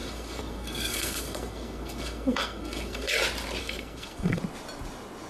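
Wooden salad servers tossing dressed lettuce in a bamboo bowl: soft rustling of leaves with a few sharp clacks of wood against wood, and a couple of dull knocks near the end.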